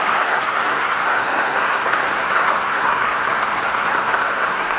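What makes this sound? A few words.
audience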